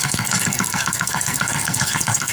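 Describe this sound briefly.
Wilesco D2 miniature steam engine running: its single oscillating cylinder and brass flywheel make a fast, faint, even ticking.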